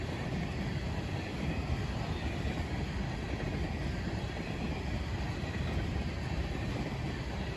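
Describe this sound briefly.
Florida East Coast freight train's boxcars and tank cars rolling past at close range: steady, loud noise of steel wheels running on the rails.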